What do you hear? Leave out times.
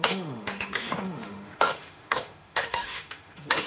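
Metal spatula scraping and knocking against a steel wok while stir-frying, many quick clatters in a row.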